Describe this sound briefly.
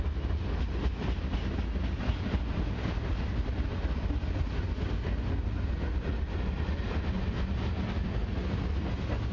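Freight train cars rolling past: steady rumble and clatter of steel wheels on the rails, with clicking as the wheels cross rail joints. A low steady diesel hum.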